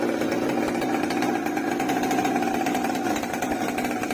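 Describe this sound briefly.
Makita MT5800 58 cc two-stroke chainsaw engine, mounted in an RC boat, running at a steady speed.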